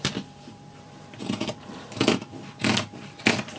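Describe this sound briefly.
Scissors snipping through faux fur fabric: a few scattered snips.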